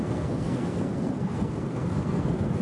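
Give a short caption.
Small motorboat's engine running steadily under way, mixed with water rushing along the hull. A few brief gusts of wind hit the microphone.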